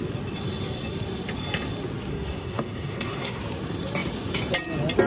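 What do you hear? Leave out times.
Uttapams frying on a large flat griddle with a steady sizzle.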